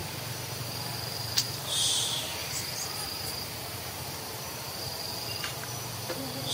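Insects trilling: a thin, steady high-pitched tone that breaks off and resumes, with two short hissy bursts about one and a half seconds in and near the end. A faint low hum runs underneath.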